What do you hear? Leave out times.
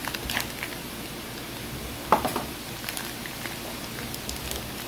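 Clear plastic bag crinkling and crackling as hands squeeze it and tear it open to unwrap a set of clutch shoes.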